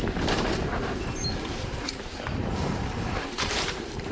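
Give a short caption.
Wind buffeting the microphone as an electric mountain bike rolls fast over a rough dirt and grass trail, with repeated sharp knocks and rattles from the bike over bumps.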